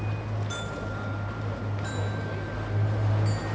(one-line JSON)
{"title": "Kortenbos, Den Haag, Nederland - Kids on the Dance Chimes", "date": "2015-07-01 16:45:00", "description": "Kids playing on the Dance Chimes in front the ice-cream parlor Florencia in Den Haag. And of course a lot of traffic, people and some pigeons.", "latitude": "52.08", "longitude": "4.30", "altitude": "7", "timezone": "Europe/Amsterdam"}